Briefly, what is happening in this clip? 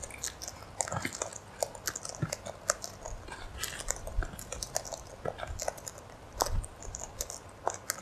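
Sulphur-crested cockatoos crunching seed in their beaks: a continuous, irregular patter of small sharp cracks and clicks.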